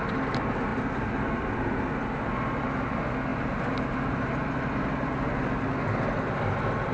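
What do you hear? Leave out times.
Massey Ferguson 6150 tractor running steadily under load while towing a Welger AP53 small square baler working in hay, heard from inside the tractor cab.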